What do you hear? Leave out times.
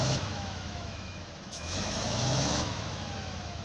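Heavy diesel logging truck loaded with logs and stuck in mud, its engine revved hard again and again, each rev rising and falling, with clunks and knocks as the driver rocks it between forward and reverse to get free.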